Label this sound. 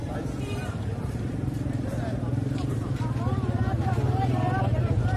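crowd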